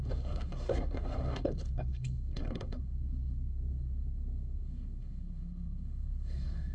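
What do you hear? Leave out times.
Scattered knocks, taps and light clatter of objects being handled on closet shelves.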